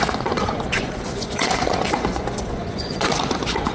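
Rally in Cuban paleta frontón: sharp cracks of wooden paddles striking the ball and the ball hitting the wall, coming in pairs, a loud crack then a softer one about half a second later, every second and a half or so.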